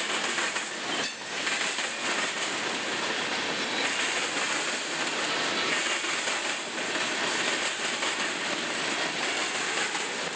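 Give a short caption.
Freight cars rolling past at close range: a loud, steady rush and rattle of steel wheels on rail.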